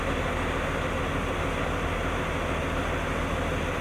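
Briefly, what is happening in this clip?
Steady low hum and rumble of a diesel passenger train's engine running at the platform.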